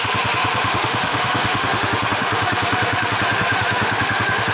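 A small boat engine running steadily with a fast, even putter.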